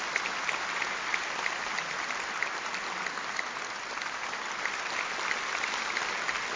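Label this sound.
applause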